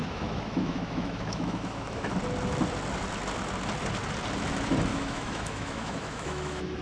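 Heavy rain on a sailing yacht: a dense, steady hiss of rain with a low rumble underneath.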